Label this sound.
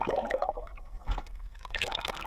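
water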